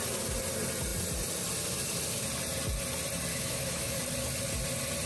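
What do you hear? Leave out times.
Kitchen faucet running into a speckled enamelware pot in a stainless steel sink, a steady stream of water splashing as the pot fills.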